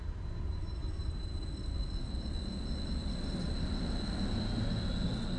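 Electric tram moving along a platform: a steady low rumble of wheels on rails under a steady high electric whine from its drive, with a fainter whine rising in pitch in the second half.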